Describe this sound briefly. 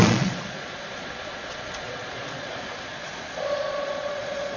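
Machinery in a robotic bottle palletiser.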